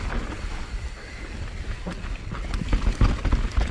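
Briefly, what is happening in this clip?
Mountain bike riding down a dirt bike-park trail, with wind buffeting the microphone in a steady low rumble. The tyres crunch over dirt and rock, and the chain and frame give a constant run of short rattles and knocks over the bumps.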